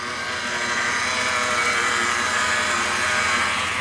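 A car driving past on the street. Its engine and tyre noise swell, hold, then ease off near the end.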